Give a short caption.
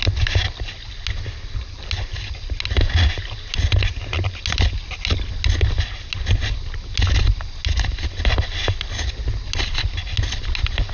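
Paddling an Itiwit 1 inflatable kayak: the double-bladed paddle dips and splashes into the water stroke after stroke. Water sloshes and drips against the hull in irregular splashes and clicks over a steady low rumble.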